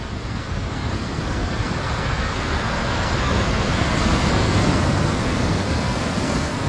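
Rushing surf noise, fading in, swelling to its loudest about four and a half seconds in, then slowly fading away.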